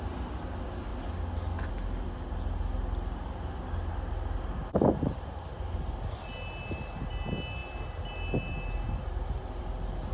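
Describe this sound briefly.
Class 185 diesel multiple unit's underfloor diesel engines running steadily with a low hum as the two coupled units move slowly past.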